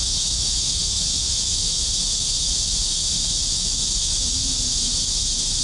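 A chorus of cicadas in the trees, singing as one steady, unbroken high-pitched drone.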